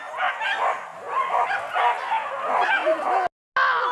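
Several hunting dogs baying and yelping in quick, overlapping high calls while on the chase of a wild boar, cut off briefly about three and a half seconds in.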